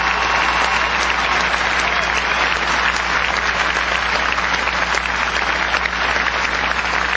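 Large arena audience applauding steadily, with a faint low hum underneath.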